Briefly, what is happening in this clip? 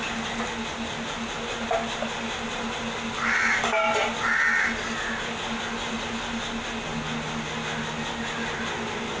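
A sweet cutlet frying in shallow oil in a pan, giving a faint steady sizzle.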